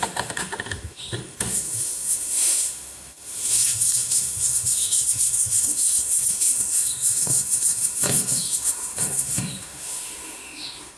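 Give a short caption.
Phillips screwdriver backing screws out of a Dell Inspiron laptop's plastic bottom panel: scattered small clicks and light taps.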